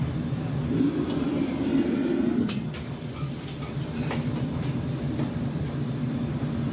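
Steady low rumble of commercial wok burners and the extraction hood, swelling briefly about a second in, with a few sharp metal clanks of utensils against woks.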